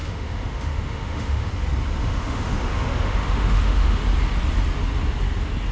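A vehicle passing close by, its rumble and road or rail noise swelling to a peak about three and a half seconds in and then easing off.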